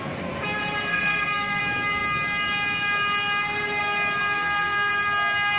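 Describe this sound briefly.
Road traffic and engines running.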